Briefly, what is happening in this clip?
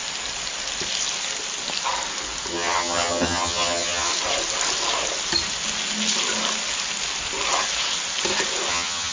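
Chopped onion and hot pepper sizzling steadily in hot oil in a wok, with scattered sharp ticks through the hiss.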